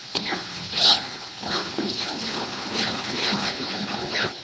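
Spice paste frying in oil in a wok, with a metal spatula scraping and stirring it in repeated short strokes.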